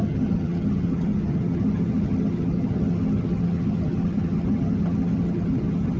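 Boeing 777 passenger cabin noise during taxi: a steady low rumble of the jet engines at taxi power, with a steady hum, heard from inside the cabin.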